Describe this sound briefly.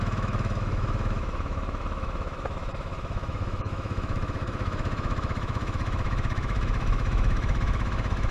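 Royal Enfield motorcycle engine running steadily under way.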